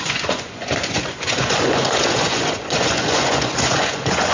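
Plastic Ziploc storage bag crinkling in irregular bursts as it is folded and pushed back into its cardboard box.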